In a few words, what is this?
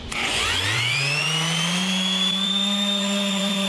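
orbital sander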